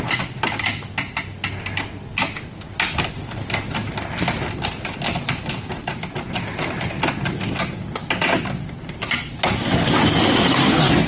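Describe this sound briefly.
Small metal clicks and clinks of a nut driver tightening nuts onto bolts through a folding stool's steel leg frame.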